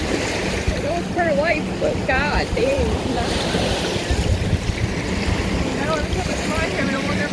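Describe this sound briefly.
Steady wash of surf on the beach, with wind rumbling on the microphone.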